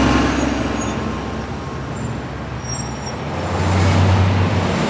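Street traffic: a motor vehicle passes close, loudest at the start and fading over about two seconds, then a low engine rumble rises near the end.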